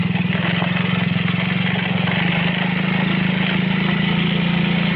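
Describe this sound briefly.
Small motorcycle engine running steadily as the bike is ridden, a loud, even drone that hardly changes in pitch.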